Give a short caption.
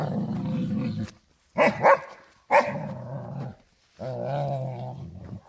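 German Shepherd growling in a series of long growls.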